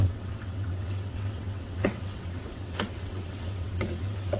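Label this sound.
frying pan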